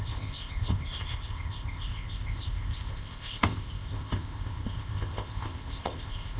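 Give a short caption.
Hand ratchet being worked on the headlight fasteners.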